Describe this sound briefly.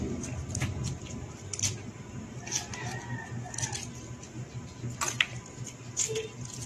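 Soft, scattered clicks and crackles of hard-boiled eggs being peeled and chewed.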